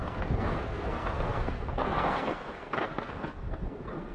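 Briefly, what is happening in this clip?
Skis carving and scraping over firm, chopped piste snow.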